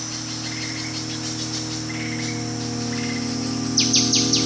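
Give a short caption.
Insects chirping in a tropical forest ambience over a steady low hum.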